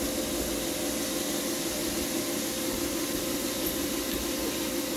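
Steady hum of running machinery, with one steady mid-pitched tone and no distinct events.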